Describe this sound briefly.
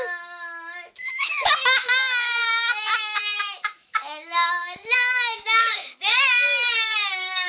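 A young girl singing without words the recogniser could catch, in three phrases, each ending on a long held note.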